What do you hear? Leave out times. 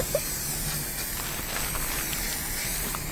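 Aerosol spray paint can spraying in a steady hiss.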